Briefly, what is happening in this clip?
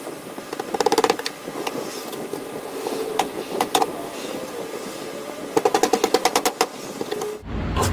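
Large kitchen knife being worked through the hard rind of a spaghetti squash, in three bursts of rapid crackling clicks with a few single clicks between.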